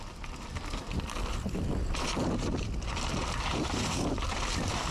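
Mountain bike on a dirt downhill trail: tyres and frame rattling over the ground under wind noise on the microphone, getting louder about a second in.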